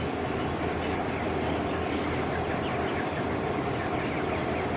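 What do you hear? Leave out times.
Dense, steady din of a large flock of broiler chickens packed in a shed, thousands of birds chattering and peeping at once over a steady low hum.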